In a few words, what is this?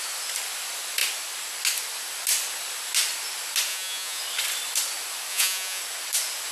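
knocking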